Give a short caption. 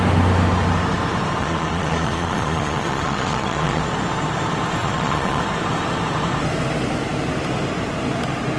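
A fire truck's engine idling steadily amid street traffic.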